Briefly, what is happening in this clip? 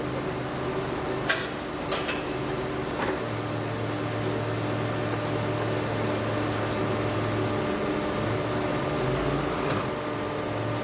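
A forklift engine runs steadily as it draws a tractor's final drive housing off the axle, its pitch shifting low now and then.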